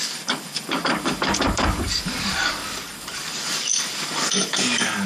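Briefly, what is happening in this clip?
Scattered metal clinks and light knocks of hand tools, bolts and the driveshaft's U-joint being handled at a Jeep transfer case output yoke.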